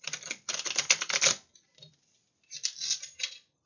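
A deck of cards being shuffled by hand: two bursts of rapid crisp card clicks, one about a second and a half long near the start and a shorter one past the middle, with another beginning at the very end.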